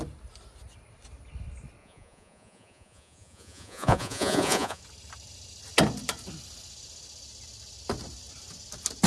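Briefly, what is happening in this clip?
Plywood sheets and wooden pallet boards being handled and laid into a pallet box: a series of wooden knocks and thuds.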